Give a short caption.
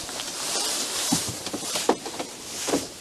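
Rustling with several light knocks and clicks, like someone moving about and handling things in a small room.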